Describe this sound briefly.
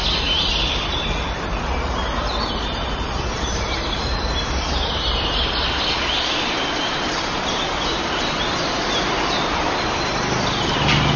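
Songbirds chirping and singing in short bursts over a steady low rumble.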